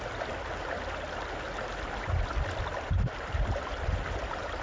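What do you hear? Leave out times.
Shallow stream babbling over rocks and pebbles, a steady rush of running water.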